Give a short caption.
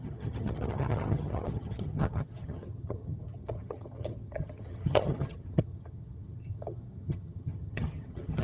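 KingSong S18 electric unicycle being ridden slowly: a steady low hum with scattered clicks and rattles.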